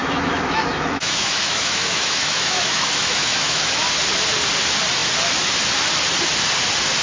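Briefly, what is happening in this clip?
Water rushing down a terraced concrete fountain cascade.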